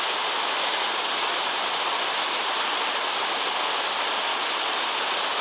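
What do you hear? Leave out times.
Fast mountain creek rushing over boulders: a loud, steady whitewater rush.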